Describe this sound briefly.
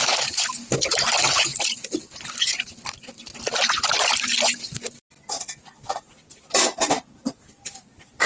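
Water sloshing and splashing in irregular bursts as heads of bok choy are swished and rubbed by hand in a basin of water.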